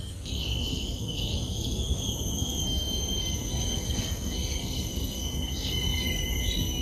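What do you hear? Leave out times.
Tropical rainforest insects calling.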